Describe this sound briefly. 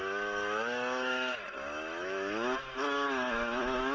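Kawasaki KX65's small two-stroke single-cylinder engine revving hard under way.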